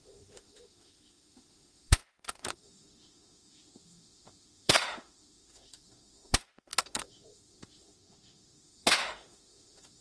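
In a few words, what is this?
rifle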